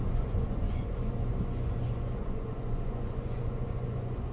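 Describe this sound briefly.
Mercedes-Benz Citaro 2G articulated bus engine running with a steady low drone.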